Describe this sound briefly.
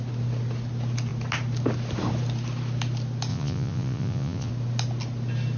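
Light clicks and taps of a curling iron being handled.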